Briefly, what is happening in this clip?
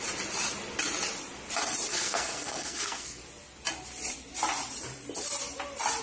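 Wooden spatula stirring and scraping dry ponni rice around a non-stick pan as the rice dry-roasts toward brown, a rattling rustle of grains in quick, irregular strokes.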